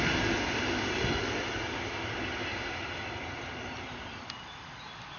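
EN61 electric multiple unit running away along the track, its rolling noise fading steadily. About four and a half seconds in, the sound drops to a much quieter background.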